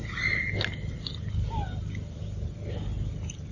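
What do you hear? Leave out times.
A monkey chewing and biting into a ripe mango, with soft wet mouth and smacking noises and small clicks.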